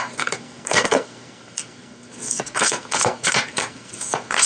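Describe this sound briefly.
A deck of tarot cards being shuffled by hand: a quick, irregular run of sharp papery slaps and flicks.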